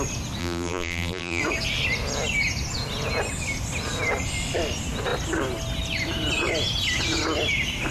Taylor Creek Trail, Toronto, ON, Canada - Taylor Creek Frogs
Recorded by a small swampy area on the opposite side of the recreational path next to Massey Creek in the Taylor Creek park system, in East York, Toronto, Ontario, Canada. This is an excerpt from a 75 minute recording of the dawn chorus on this date.